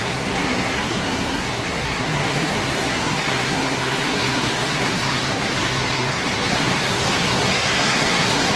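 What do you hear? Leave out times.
Steady rushing of ocean surf, swelling gently now and then, with a few faint high chirps.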